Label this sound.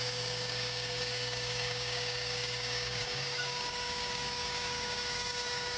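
CNC router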